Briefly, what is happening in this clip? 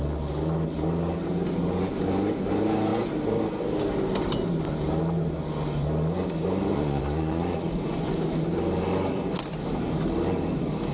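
Off-road vehicle's engine heard from on board, its pitch rising and falling again and again as the driver works the throttle along a rough track, with a few knocks from the vehicle along the way.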